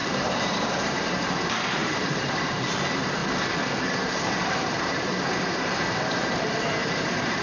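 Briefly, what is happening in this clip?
Busy gym ambience: a loud, steady rumbling noise, with indistinct voices in the mix.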